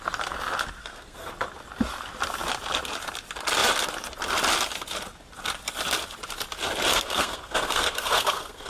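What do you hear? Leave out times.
Clear plastic wrapping crinkling and rustling in irregular bursts as a new ball screw is unwrapped and handled.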